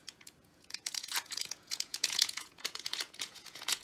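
Foil Pokémon trading card booster pack wrapper crinkling as it is handled and opened, a dense run of crackles starting about a second in.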